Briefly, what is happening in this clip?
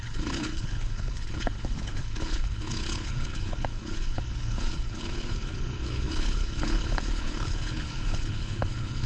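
Dirt bike engine running continuously as the bike rides rough singletrack, its pitch rising and falling with the throttle. The rhythm is broken by frequent sharp ticks and clatter from stones and the bike's chassis, heard from a mount on the bike itself.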